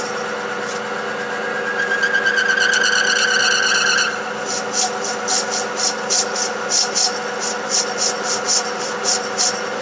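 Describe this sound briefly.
Metal lathe running while a cutting tool turns down a phosphor bronze bar: a steady machine hum with a fast, irregular ticking from the cut.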